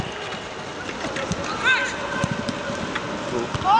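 Footballers shouting to each other on the pitch, with a few sharp thuds of the ball being kicked; there is no crowd noise under them.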